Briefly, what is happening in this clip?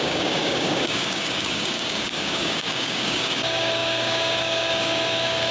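A hand-held angle grinder grinding a forged steel spear head, its whine rising and falling in pitch as the disc bites.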